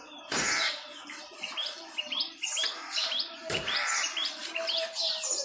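Two sharp chops of a large knife through fish onto a wooden log chopping block, about three seconds apart, with small birds chirping continuously in the background.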